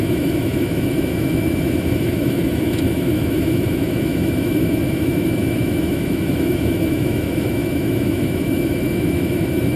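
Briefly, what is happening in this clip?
Steady flight-deck noise of a Boeing 747-200 full-flight simulator: an even rushing rumble of simulated engine and airflow sound with a faint high whine.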